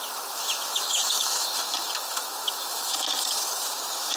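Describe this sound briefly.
Irregular clusters of quick, light taps: a bird's bill pecking at a suet ball held in a wire spiral feeder.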